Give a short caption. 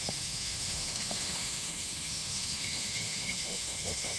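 Fish frying in hot oil: a steady sizzle with scattered small pops and crackles.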